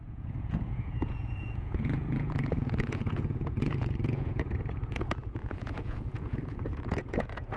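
Motorcycle engine running as the bike rides along, growing louder over the first couple of seconds as it pulls away, with wind buffeting and crackling on the microphone throughout.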